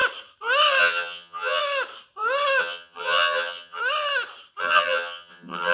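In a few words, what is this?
baby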